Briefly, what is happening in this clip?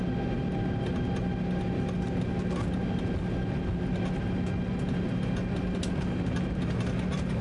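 Airbus A350-900 cabin while taxiing.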